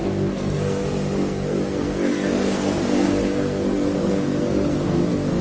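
Electric high-pressure washer running with a steady motor hum, its water jet hissing as it sprays onto a motorcycle.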